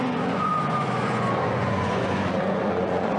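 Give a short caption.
Drift car's engine running at steady high revs, heard from inside the cabin.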